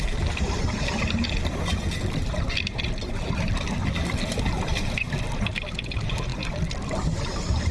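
Underwater water noise heard through a camera housing: a steady, muffled rumble with irregular bubbling and crackling, as from scuba divers' exhaled bubbles.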